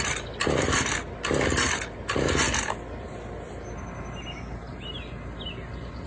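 Four quick pulls on a gas chainsaw's recoil starter cord, about one a second, each a short whirring rasp as the cord runs out and the two-stroke engine turns over. The engine never fires: the saw fails to start.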